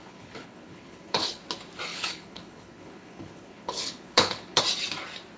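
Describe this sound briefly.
A spatula scraping and clattering against a wok in irregular bursts of strokes as sliced bamboo shoots and water chestnuts are stirred.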